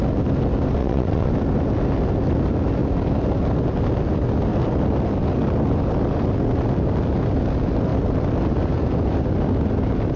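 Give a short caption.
Wind buffeting the microphone of a camera on a sport motorcycle at riding speed, with the engine's steady drone underneath.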